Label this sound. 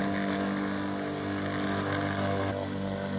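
lawn mower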